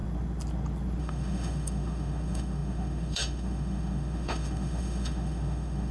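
Metal fork clinking sharply once against a ceramic plate of ramen noodles about three seconds in, with a softer click a second later, over faint chewing and slurping of noodles and a steady low hum.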